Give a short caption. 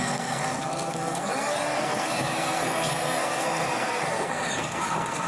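Tractor working hard pulling a four-furrow plough, its engine and drivetrain giving a steady whining drone.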